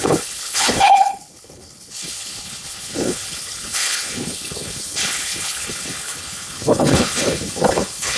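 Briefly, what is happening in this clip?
LB&SCR A1X Terrier 0-6-0 tank locomotive hissing steam at close range.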